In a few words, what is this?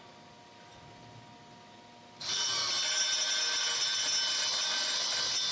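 power tool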